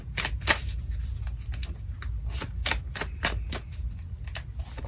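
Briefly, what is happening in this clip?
Tarot cards being shuffled by hand: a dense, irregular run of quick card clicks and flicks, with a low steady hum underneath.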